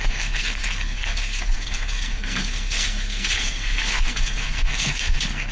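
Fish being handled and moved in a basket by gloved hands: rustling and sliding, with scattered sharp knocks and thumps, over a low steady hum.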